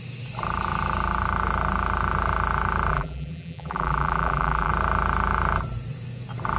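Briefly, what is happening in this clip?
Small airbrush compressor running while air hisses out of an open Gaahleri GHAD-68 airbrush, as the regulator is dialed down to 20 psi.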